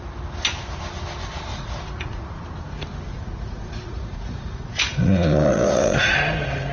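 A few sharp metallic clicks from the exposed rocker arms and pushrods of an MGB's B-series engine being handled by hand, with the engine not running. About four and a half seconds in, a low, indistinct voice murmurs for about two seconds.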